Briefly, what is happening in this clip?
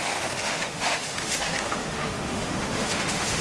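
Plastic camouflage tarp crinkling and rustling in bursts as it is pulled and handled, over a steady low rumble of wind on the microphone.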